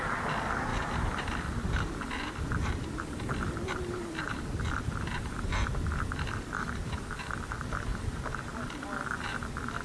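Wind and road rumble on a bicycle-mounted camera moving along a concrete sidewalk, with a steady stream of small irregular clicks and rattles.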